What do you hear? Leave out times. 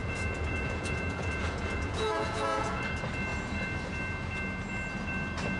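Railway crossing bells ringing in rapid, even strokes while a Canadian Pacific diesel freight train sounds its air horn.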